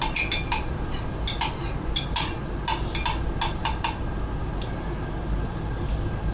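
Metal spoon stirring in a ceramic mug, clinking against its sides in a quick, uneven run of about three clinks a second that stops about three and a half seconds in.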